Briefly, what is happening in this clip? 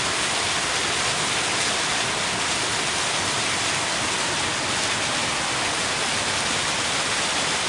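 A small rocky woodland stream rushing and splashing over stones in little cascades, a steady even rush of water.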